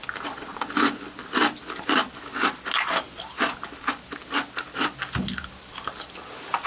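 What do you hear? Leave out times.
A person chewing an Oreo cookie.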